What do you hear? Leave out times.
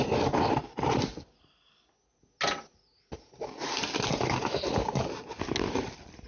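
Scissors cutting through the tape on a cardboard shipping box, with the box and plastic packaging being handled: scraping, rustling and crinkling in irregular bursts with silent gaps between, and a few sharp clicks.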